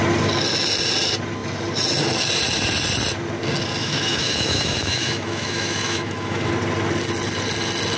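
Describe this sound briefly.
A hand-held chisel scraping out the inside of a wooden cylinder spinning on a wood lathe: a rasping scrape that stops and starts several times over the lathe's steady hum.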